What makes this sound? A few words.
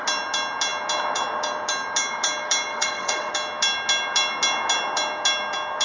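crossing bell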